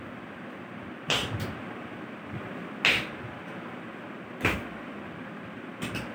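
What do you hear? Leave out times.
About fifteen sharp slaps from children doing karate moves, coming at irregular intervals, some in quick pairs.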